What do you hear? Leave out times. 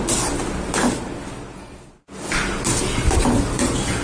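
Steel ladle stirring and scraping through a thick, sticky mixture of cooked raw mango and jaggery in a stainless steel kadai, with repeated short scrapes and knocks of the ladle against the pan.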